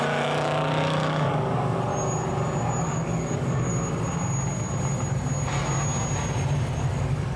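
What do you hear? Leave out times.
Car engines rumbling low and steady in slow street traffic.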